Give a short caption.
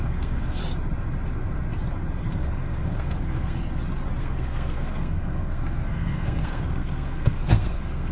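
Steady low hum of a car cabin, its engine and ventilation running.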